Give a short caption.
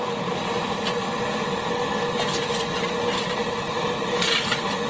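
Petrol pressure burner of an NVA field kitchen running steadily under the pots, with a constant hum. Aluminium pots and inserts knock and clatter several times as they are lifted out of the cooking well and handled.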